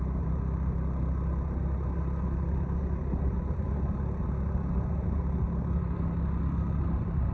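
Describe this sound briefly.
A vehicle's engine drones steadily under constant road and wind rush as it cruises along at an even speed.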